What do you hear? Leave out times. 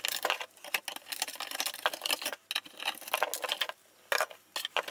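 Metal parts and small screws clicking, clinking and rattling, densely and unevenly, as a metal avionics GPS unit's chassis is taken apart by hand.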